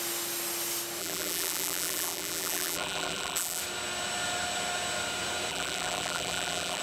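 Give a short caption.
Sandblast cabinet in use: a loud, steady hiss from the blast gun with the cabinet's vacuum motor running.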